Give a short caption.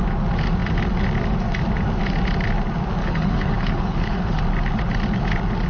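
Wind buffeting a GoPro 9's microphone on a road bike at speed, a steady loud rumble and hiss with tyre noise on asphalt.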